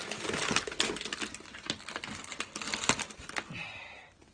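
Small plastic toy packaging being handled by hand: a quick, irregular run of clicks and crinkles that thins out and fades near the end.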